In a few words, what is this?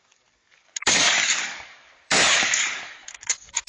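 rifle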